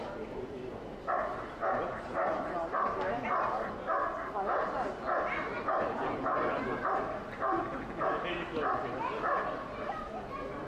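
Dog barking in a steady series, about two barks a second, starting about a second in and stopping near the end, after a short sharp sound at the very start.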